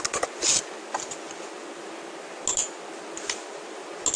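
Computer keyboard keystrokes, a quick run of typing in the first second, then a few separate clicks: a pair about two and a half seconds in and another pair near the end.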